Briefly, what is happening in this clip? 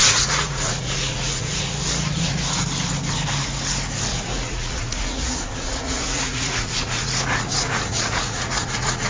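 Stiff brush scrubbing a wet, soapy tiled floor in rapid, uneven back-and-forth strokes, over a steady low hum.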